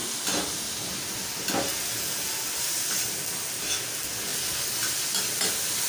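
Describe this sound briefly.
Chopped capsicum and tomato masala sizzling on a flat tawa.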